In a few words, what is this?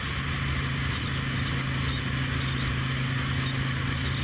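motorcycle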